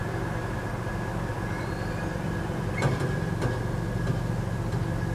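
Car engine idling, heard from inside the cabin as a steady low hum, with a faint click about three seconds in.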